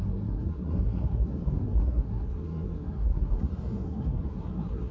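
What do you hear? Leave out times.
Car cabin road noise while driving on rain-wet streets.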